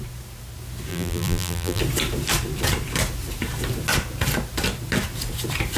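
Tarot cards being handled and laid out on a cloth-covered table: a run of sharp, irregular clicks and taps, several a second, starting about one and a half seconds in, over a low steady hum.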